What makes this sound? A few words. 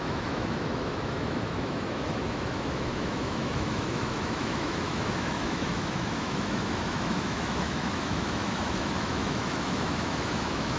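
rushing noise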